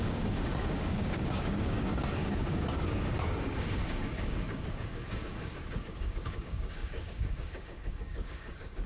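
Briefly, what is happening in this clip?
A steam train, hauled by the LB&SCR A1X 'Terrier' 0-6-0 tank engine No. 8 Knowle, running away down the line just after passing.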